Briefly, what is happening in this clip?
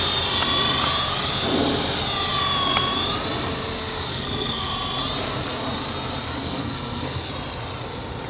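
E-flite Blade CP electric radio-controlled helicopter in flight: a steady motor and gear whine with rotor whir, its pitch wavering up and down as it manoeuvres.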